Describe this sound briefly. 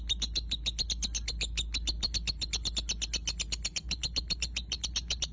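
Lovebird ngekek.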